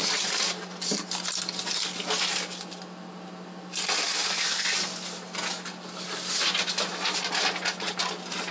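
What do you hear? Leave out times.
Paper being sliced with a freshly sharpened kitchen knife to test its edge.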